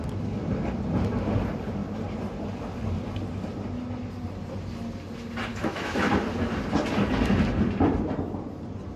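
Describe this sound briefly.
John Deere 350G excavator's diesel engine and hydraulics working under load, heard from inside the cab.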